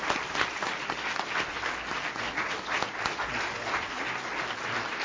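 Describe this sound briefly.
Audience applauding.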